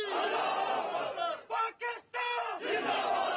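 A large group of men shouting in unison in answer to one man's long call, a military slogan call-and-response: a drawn-out chorus, a short call from the single lead voice a little after halfway, then a second chorus that cuts off abruptly just before the end.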